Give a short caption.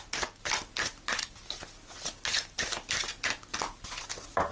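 A deck of oracle cards shuffled by hand.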